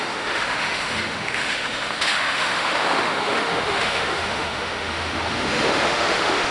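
Off-road vehicle driving through trail mud holes: a steady rush of splashing water and tyre noise, with one knock about two seconds in and a low engine hum from about three and a half seconds in.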